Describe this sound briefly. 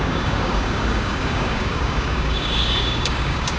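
City street traffic: cars driving past close by, a steady low rumble.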